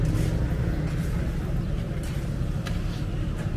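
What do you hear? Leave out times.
Street ambience: a steady low traffic rumble with faint voices and a few short sharp clicks.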